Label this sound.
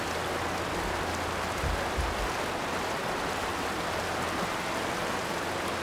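water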